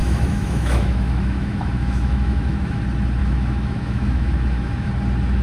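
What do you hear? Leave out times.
A KiHa 47 railcar's original DMF15HSA six-cylinder diesel engine running under the floor, heard from inside the passenger cabin as the car moves.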